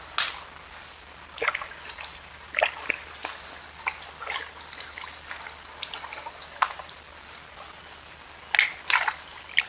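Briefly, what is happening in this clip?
A steady, high-pitched insect chorus, with scattered sharp clicks and rustles from a hand working in a muddy hole among the grass.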